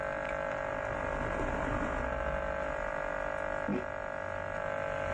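Speaker of a homemade miniature sound-system amplifier giving out a steady electrical hum, a buzzing tone with many overtones, while a loose cable's plug is being refitted by hand. A short loud pop about three and a half seconds in.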